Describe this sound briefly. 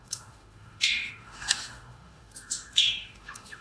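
Wet squelching and slapping of hands working a marinade-coated whole chicken in a metal bowl, in short irregular bursts.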